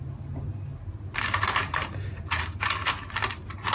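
Nd:YAG laser pulses striking black test paper, each a sharp snap. They come in two quick clusters, then one more near the end.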